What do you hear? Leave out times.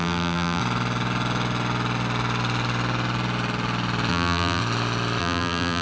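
A John Deere diesel farm tractor's engine pulling hard under heavy load, its note held steady. A high whine rises slowly through the pull.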